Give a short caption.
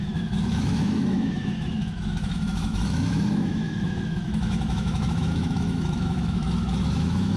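Twin-turbo LSX 427 V8 of a C5 Corvette race car idling with a lumpy note, rising and falling with a few light revs, while a high whine wavers up and down above the engine.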